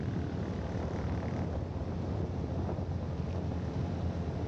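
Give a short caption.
Motorcycle running at steady road speed, its engine drone mixed with wind rush on the microphone.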